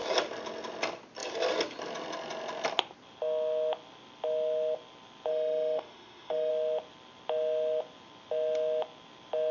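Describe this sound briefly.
Stromberg-Carlson 554 rotary wall telephone being dialed.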